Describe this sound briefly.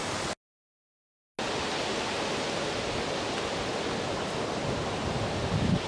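Wind on the microphone outdoors.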